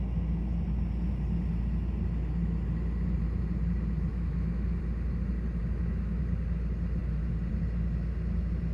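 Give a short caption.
Hyundai excavator's diesel engine running steadily with no change in speed, a low, even drone.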